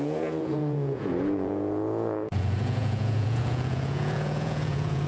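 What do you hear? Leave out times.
Modified cars accelerating hard away from the kerb and past close by, one after another, each engine revving up with rising pitch and shifting through the gears; the sound changes abruptly several times as one car gives way to the next.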